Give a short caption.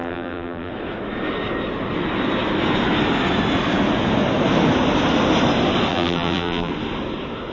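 Airbus A320-214 jet airliner with two CFM56 turbofan engines on landing approach, gear down.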